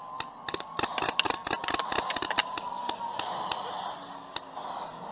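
Pyrotechnic charges crackling and popping in a rapid, irregular string like firecrackers, densest from about a second in, over the steady high whine of a model aircraft's motor.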